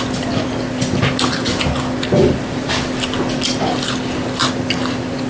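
Biting into and chewing a crispy fried catfish fillet: the breading crackles in short, sharp, irregular crunches.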